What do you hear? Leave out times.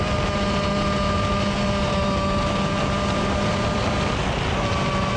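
125cc two-stroke KZ shifter kart engine at full throttle, heard onboard. Its pitch climbs slowly and drops at each gear change.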